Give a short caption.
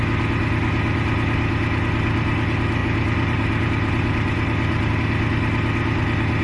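Diesel engine idling steadily at an even, unchanging pitch.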